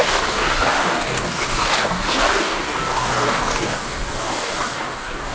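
Water rushing and splashing along the hull of a wooden sailing canoe moving fast through choppy waves, with surges of spray near the start and again about one and a half seconds in.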